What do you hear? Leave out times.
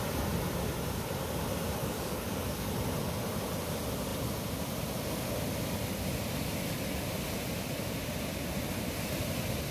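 A river in flood: fast, swollen, muddy current rushing and churning around trees, a steady even rush of water.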